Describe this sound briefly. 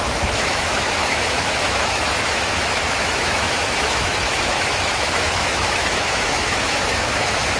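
Shallow stream rushing through a narrow stone-walled channel and spilling over small step cascades: a steady, even rush of water.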